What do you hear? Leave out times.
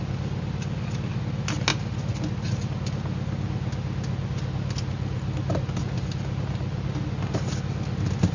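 Origami paper being folded and creased by hand.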